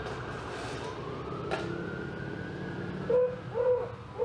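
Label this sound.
siren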